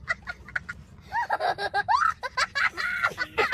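A young child laughing hard: a quick run of short laughs, about five a second, then longer high-pitched laughing cries with rising and falling pitch.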